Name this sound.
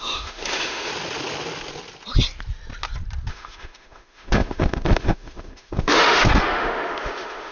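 bottle bursting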